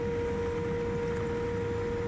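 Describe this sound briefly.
Cabin noise of a Boeing 787-8 airliner taxiing with its Rolls-Royce Trent 1000 engines at idle: a steady low rumble under a steady whine that holds one pitch, with a fainter higher tone above it.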